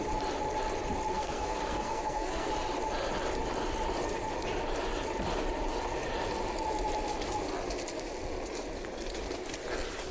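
Electric bicycle's 500-watt Alba conversion-kit motor whining steadily while riding, over road and wind noise. The whine fades out about eight seconds in and comes back near the end.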